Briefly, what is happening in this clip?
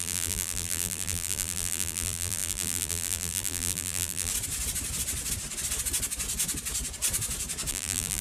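Propane poofer flame effects firing sustained jets of flame: a loud, steady rush of burning gas, with a hiss on top and a low rumble underneath.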